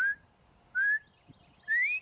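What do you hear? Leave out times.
Male northern bobwhite giving its loud rising 'bob-white' whistle, traded back and forth with a person whistling an imitation.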